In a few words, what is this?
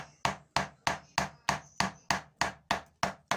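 gouge and mallet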